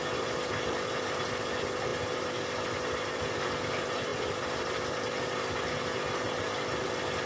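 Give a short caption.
Aquarium air pump and filter running, a steady hum under an even hiss of water and air.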